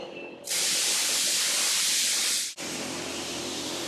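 A loud, steady hiss lasts about two seconds, starting and stopping abruptly, then gives way to a quieter steady noise with a low hum.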